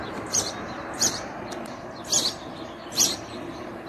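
A small bird chirping, short high calls repeated five or so times about a second apart, over the faint even hiss of light rain.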